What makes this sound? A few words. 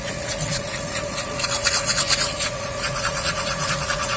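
toothbrush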